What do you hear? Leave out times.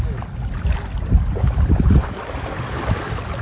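Wind buffeting the microphone in uneven gusts on a small boat at sea, with water sloshing against the hull.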